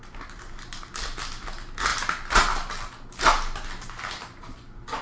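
Foil trading-card pack wrapper crinkling and tearing open in the hands, in a run of crackly rips, the loudest about two and a half and three and a half seconds in.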